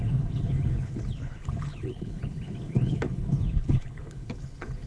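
Low rumble of wind and water around a kayak, with several sharp knocks and small birds chirping in short rising and falling calls.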